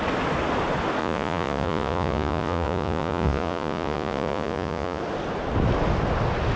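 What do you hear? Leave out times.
Sea surf washing and foaming over coastal rocks.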